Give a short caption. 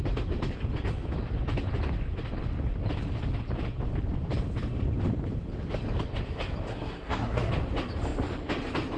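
Sri Lanka Railways passenger train running along the line, its wheels clattering over the rail joints over a steady rumble.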